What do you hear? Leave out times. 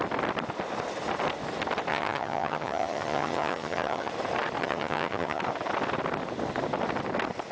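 Wind rushing over a microphone held out of the window of a moving Chihuahua al Pacífico (Chepe) passenger train, over the train's running noise with frequent rattles and clicks.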